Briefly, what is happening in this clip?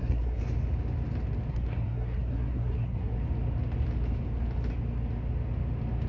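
Steady low rumble of a bus's engine and tyres heard from inside the cabin while it cruises along an expressway.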